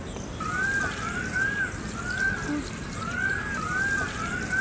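A bird calling repeatedly outdoors: short rising-then-falling whistled calls, roughly two a second, starting about half a second in.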